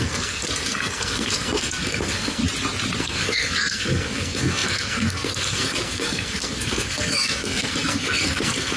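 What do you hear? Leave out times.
A group of pigs eating dry feed from a round feeder pan: a continuous, irregular mass of chewing and crunching clicks.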